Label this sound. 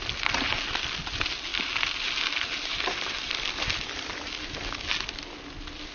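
bicycle tyres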